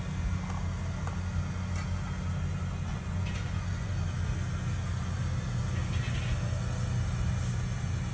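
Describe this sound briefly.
Steady low rumble of a horse trailer being towed, heard from inside the trailer, with a few faint short rattles and clicks.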